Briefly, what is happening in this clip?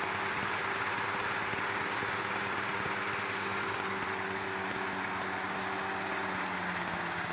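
Small stationary engine driving a multi-purpose chopper and grinder mill, running steadily with the rush of the grinding rotor as material passes through.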